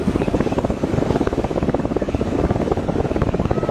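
Tour boat's engine running with a rapid, steady chugging, heard from on board, with some wind on the microphone.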